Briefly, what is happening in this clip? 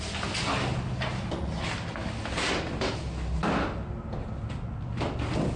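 Handling knocks and clunks from a Trimble robotic total station being carried and set down on a folding table.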